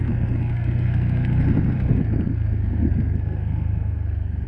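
Can-Am Commander 1000 side-by-side's Rotax V-twin engine running steadily as it drives along, heard from the driver's seat.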